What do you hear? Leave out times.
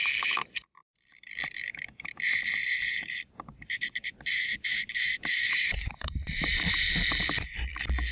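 Choppy water splashing and lapping against a kayak's hull close to the microphone, a steady hissing wash with irregular small slaps.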